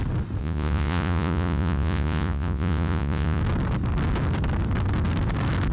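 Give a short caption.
Heavy wind buffeting the microphone of a phone carried on a moving motorcycle, over the bike's road and engine noise.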